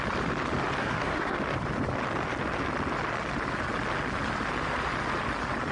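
Steady hiss of wind and road noise from a moving vehicle driving through town traffic, dipping slightly about one and a half seconds in.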